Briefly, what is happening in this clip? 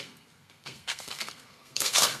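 A sheet of sandpaper being torn by hand: a few short ripping and crinkling sounds.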